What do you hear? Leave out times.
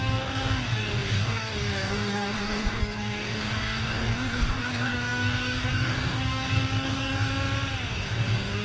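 IAME Leopard 125cc two-stroke kart engine at racing speed. Its pitch climbs steadily along each straight and drops sharply as the driver comes off the throttle for corners, several times over, over a constant rush of wind.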